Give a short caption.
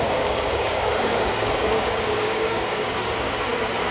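G-scale model freight train rolling past on its track: the wheels of the hopper cars and caboose make a steady rolling rumble, which grows a little quieter as the train moves off around the curve.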